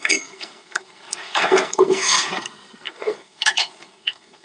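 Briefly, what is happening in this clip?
Irregular small clicks, taps and rustles of electrical wires and plastic connectors being handled around a treadmill drive motor.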